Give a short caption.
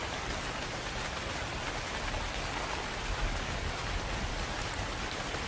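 Steady rain falling on leafy trees and shrubs, an even rushing patter. A few sharper single drop hits stand out now and then.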